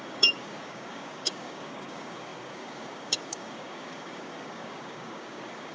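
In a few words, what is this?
lug nuts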